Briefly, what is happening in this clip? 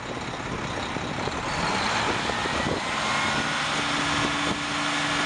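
Cummins M11 inline-six diesel of a dump truck running while the PTO-driven hydraulic hoist raises the aluminum dump body, a steady whine over the engine note.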